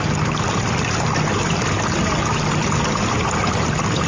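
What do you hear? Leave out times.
Small tiered faux-wood stump fountain with water trickling and splashing steadily down its ledges into the basin.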